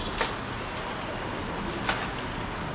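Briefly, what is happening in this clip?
City street traffic: motor vehicles passing with a steady rumble of engines and tyres, and a couple of short sharp clicks.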